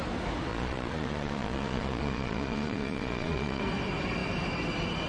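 Metro train running with a steady low rumble, a thin high whine from it coming in about one and a half seconds in.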